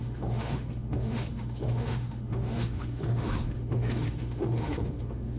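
Consul top-load washing machine filling with water over a load of jeans: water pouring and splashing into the tub in uneven surges, with a steady low hum underneath.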